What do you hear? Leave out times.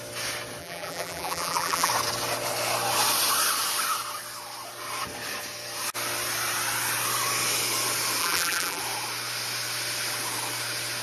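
Industrial central vacuum drawing shot-blast media up through a 3-inch hose and aluminium wand: a steady rush of air with a constant low hum.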